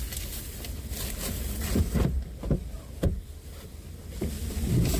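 A low steady rumble with several sharp knocks and thumps, bunched about one and a half to three seconds in, as items are shifted around inside a vehicle's cabin.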